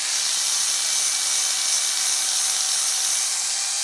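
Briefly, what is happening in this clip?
Electric dog grooming clippers running with a steady buzz as they work through a miniature schnauzer's curly coat.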